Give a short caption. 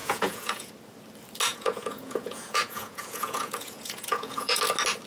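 Handling noise of two sapele wood pieces and blue painter's tape being pressed and shifted together on a workbench: irregular taps, clicks and crinkles.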